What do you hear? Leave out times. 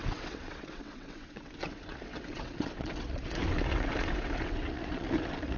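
Devinci mountain bike riding down dirt singletrack: tyres rolling over the dirt, with frequent rattles and knocks from the bike over bumps and roots, swelling and easing with speed.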